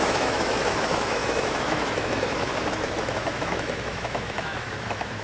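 Gauge 1 model train's wheels running on the track as it passes, a steady rushing rumble that fades as the train moves away.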